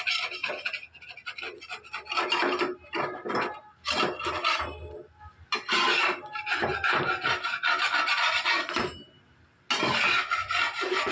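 Wooden spatula scraping repeatedly against a clay dosa tava as it is worked under the edge of a dosa to loosen it. The scrapes come in rasping bursts, with a short pause near the end.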